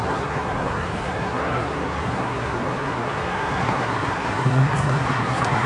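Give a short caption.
Cars passing along a street one after another.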